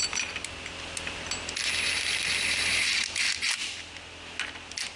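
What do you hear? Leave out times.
Metal clinks, taps and scrapes of sockets, a ratchet and a cordless impact wrench being handled and fitted onto the axle hub of a portal gear box.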